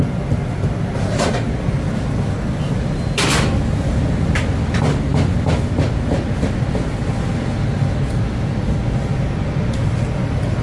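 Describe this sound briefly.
Bakery equipment running with a steady low rumble.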